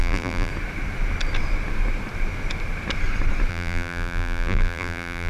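Wind noise on the camera's microphone, with a faint steady high-pitched hum and scattered light clicks and knocks from handling the rod and reel while a hooked fish is fought.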